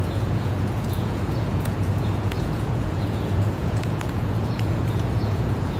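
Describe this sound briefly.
Outdoor ambience: a steady low hum under a soft background hiss, with scattered faint ticks and faint high chirps now and then.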